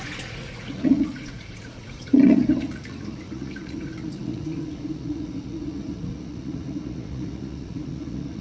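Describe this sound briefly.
Toilet flushing.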